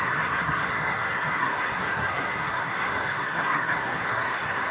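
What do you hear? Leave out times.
Model train locomotive running along the layout's track, a steady whir of its motor and wheels on the rails.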